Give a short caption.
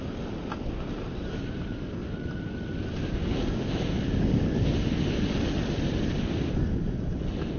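Wind rushing over the microphone of a camera carried in flight on a tandem paraglider.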